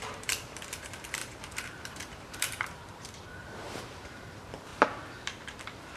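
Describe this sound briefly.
Irregular metallic clicks and light knocks of a hand tool working on a Chevrolet Lanos five-speed manual gearbox casing and its shift parts.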